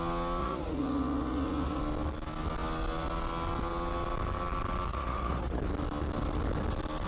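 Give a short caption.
BMW G 310 GS's single-cylinder engine pulling away from a standstill and accelerating through the gears.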